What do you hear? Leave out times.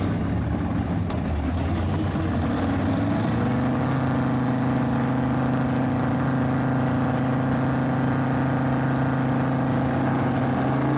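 Two 1960s super stock drag cars, a Plymouth station wagon and another muscle car, with their V8s held at steady revs on the starting line.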